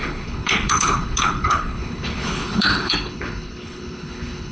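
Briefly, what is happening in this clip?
Scattered metallic clicks and clinks of hands and hardware working at a tractor's PTO-to-hydraulic-pump coupler as it is tightened down.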